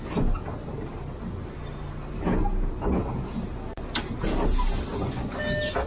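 Cabin noise of an Iveco Urbanway 12 diesel city bus: engine and road rumble with several knocks and rattles, and a sudden hiss of air about four seconds in that lasts about a second.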